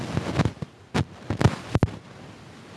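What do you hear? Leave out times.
Close-miked eating sounds: crackly crunching and chewing of fried street food.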